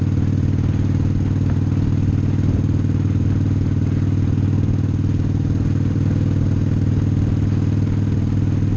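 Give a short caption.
Harley-Davidson Sportster's air-cooled V-twin engine running steadily at cruising speed.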